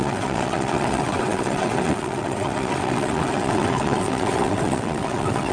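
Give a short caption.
Maxxi Bimo tracked rice combine harvester running steadily under load as it cuts and threshes lodged rice, with engine and machinery noise and a faint steady hum through it.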